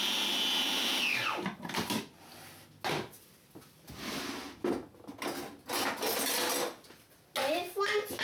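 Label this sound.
food processor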